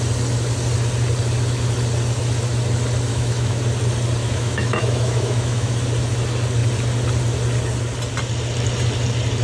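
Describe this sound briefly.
Pork belly slices, ginger and garlic sizzling steadily in hot oil in a wok, over a low steady hum.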